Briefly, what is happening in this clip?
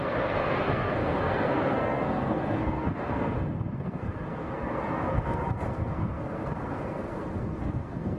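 Airbus A320-200 jet airliner on final approach passing low overhead.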